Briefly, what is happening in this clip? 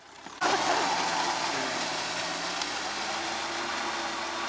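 Kubota M6040SU tractor's diesel engine running under load while pulling a Maschio rotary tiller through wet paddy mud. Its pitch rises and falls with the load.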